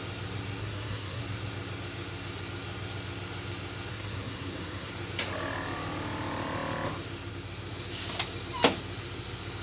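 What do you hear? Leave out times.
Ford Mustang II engine running at a low idle.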